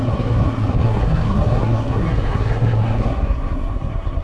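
Kawasaki Versys 650's parallel-twin engine running at low revs as the motorcycle rolls slowly. Its note drops lower about three and a half seconds in.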